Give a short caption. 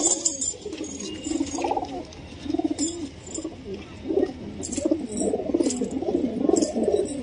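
A flock of domestic pigeons cooing, many overlapping low warbling coos, with scattered sharp clicks throughout.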